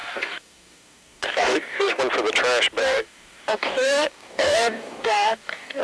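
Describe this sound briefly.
Crew speech over the shuttle's intercom and radio loop, unclear and muffled.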